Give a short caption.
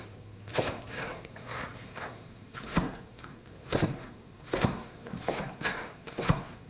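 Knife cutting crunchy toasted bread on a wooden cutting board.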